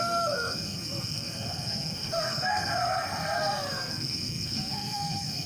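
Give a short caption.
Rooster crowing before daybreak.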